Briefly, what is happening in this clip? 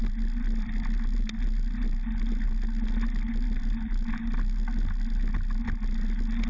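Loud, steady rumble of wind and ride vibration on a bike-mounted action camera as a mountain bike rolls along a gravel track on knobbly tyres.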